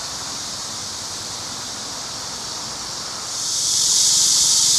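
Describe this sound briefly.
Steady high-pitched insect chorus, changing in level at several cuts.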